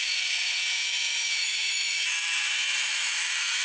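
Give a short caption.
Electric angle grinder with a thin abrasive cut-off disc cutting through rusty plow steel: a loud, steady high whine with a rasping edge, its pitch sagging and recovering as the disc bites into the metal.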